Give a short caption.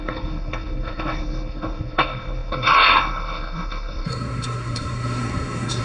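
Sharp metallic clicks and clinks, scattered and irregular, as a thin steel pick pries the small E-clips off the shoe pivot pins of a Honda PCX 125 scooter's centrifugal clutch and the clips come free. A steady low hum runs underneath.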